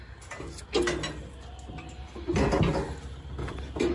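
A few dull knocks and clanks from a steel cattle squeeze chute holding a calving cow, the loudest about two and a half seconds in, over a faint low rumble.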